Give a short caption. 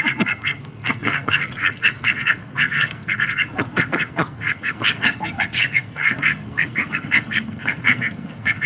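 A flock of domestic ducks quacking.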